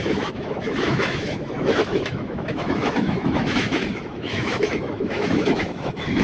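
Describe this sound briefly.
Express passenger train running at speed over a river bridge, heard from an open doorway: a steady rumble of wheels on rails with wind buffeting the microphone.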